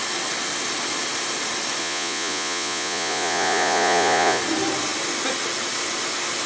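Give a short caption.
Steady hiss of a machine-tool spindle running.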